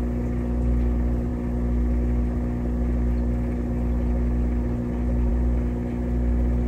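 Steady low electrical hum with a faint hiss, swelling slightly every second or two, of the kind aquarium equipment makes.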